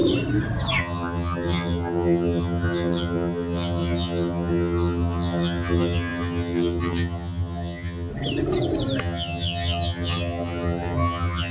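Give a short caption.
Pigeons cooing over and over, with many short high chirps from other birds and a few sharp clicks mixed in.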